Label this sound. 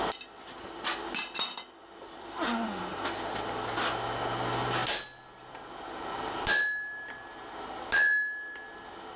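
hammer on chisel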